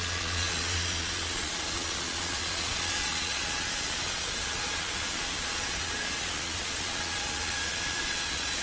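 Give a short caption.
Propeller-carving lathe running steadily, its spinning cutter head making the final cut along a wooden propeller blade, with the shop's dust collector blowing.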